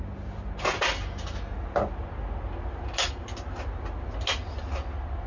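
Five or so short, sharp clicks and knocks, irregularly spaced a second or so apart, over a steady low hum.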